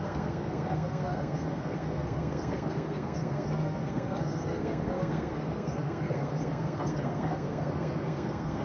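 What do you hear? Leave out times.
Steady drone of an airliner cabin in flight: a constant low engine hum and air rush, with muffled, indistinct conversation underneath.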